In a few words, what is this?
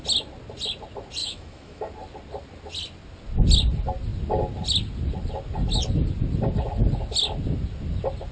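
sparrow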